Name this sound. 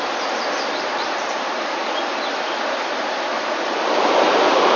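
river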